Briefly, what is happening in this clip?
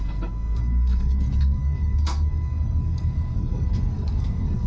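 SWEG NE 81 diesel train pulling away from a halt and accelerating, heard from the driving cab of its control car.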